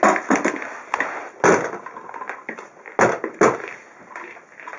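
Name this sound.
treat ball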